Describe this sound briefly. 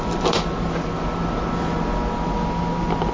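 Household handling noises over a steady low hum.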